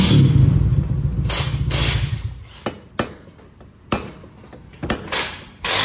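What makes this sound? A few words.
hammer on metal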